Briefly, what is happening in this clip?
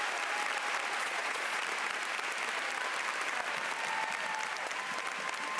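Large audience applauding, breaking out all at once and holding steady and loud, with a few faint held voices over the clapping.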